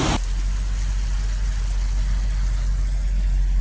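Rushing floodwater hiss that cuts off suddenly a fraction of a second in, giving way to the steady low rumble of a car driving, heard from inside the cabin.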